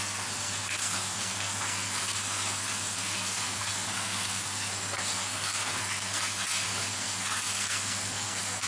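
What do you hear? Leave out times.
Metal tweezers clicking and tapping lightly against the parts of a Seiko 7S26B automatic watch movement during assembly: small, irregular clicks.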